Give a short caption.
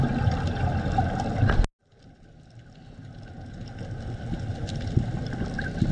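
Scuba breathing through a regulator underwater.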